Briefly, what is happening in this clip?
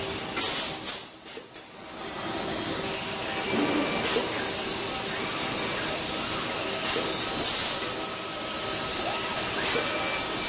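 Factory-floor noise of a car body-shop line with ABB industrial robots working: a loud, steady hiss and machine hum with several steady whining tones, broken by occasional sharp clanks.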